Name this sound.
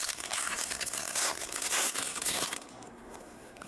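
foil wrapper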